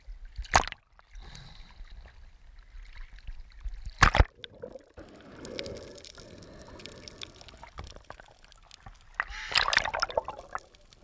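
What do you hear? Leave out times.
Water sloshing and gurgling around a camera at the sea surface and underwater.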